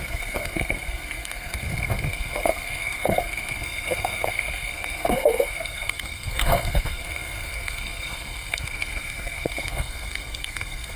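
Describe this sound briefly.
Muffled underwater ambience picked up by a GoPro in its waterproof housing just below the surface over a coral reef: a steady hiss with irregular sharp clicks and knocks scattered throughout.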